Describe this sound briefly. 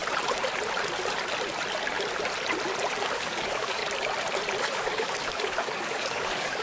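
Steady, unbroken rushing sound like flowing stream water, with no low rumble.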